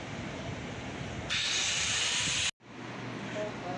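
Steady street ambience, then a loud, even hiss that starts suddenly about one and a half seconds in and cuts off abruptly about a second later. A brief dropout follows, then quiet indoor room tone.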